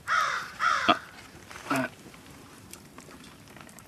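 A bird's harsh calls, three in about two seconds, each falling in pitch.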